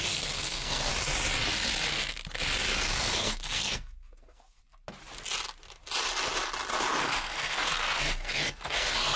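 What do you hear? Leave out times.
Velcro hook-and-loop strips being peeled apart by hand.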